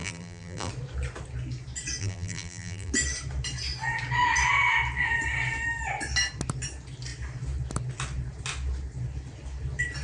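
A rooster crows once, about three and a half seconds in, a call lasting some two seconds. Short clinks of cutlery on plates are heard throughout.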